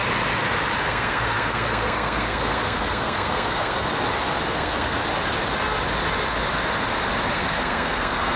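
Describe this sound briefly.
Dense multi-lane city road traffic: a steady wash of tyre and engine noise from many cars, buses and trucks passing below.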